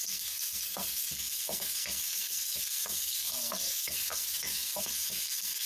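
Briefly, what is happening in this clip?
Sliced onion going into hot oil in a stainless steel wok.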